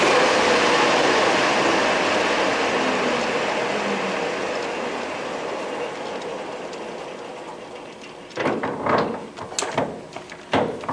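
A Samstar 40160 lathe's geared headstock runs down after being stopped: the machine noise fades steadily over about eight seconds, with a faint falling gear whine. Then comes a quick series of sharp clunks and clicks as the speed selector dial is turned to shift the headstock gears.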